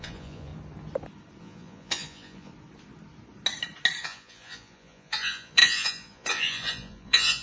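Metal spoon scraping and clinking against a stainless steel saucepan as cooked rice is scooped out, a string of sharp strokes that grows busier and louder in the second half.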